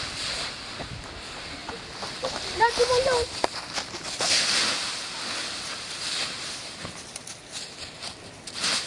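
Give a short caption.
Dry fallen leaves crunching and rustling as children jump and roll in a leaf pile.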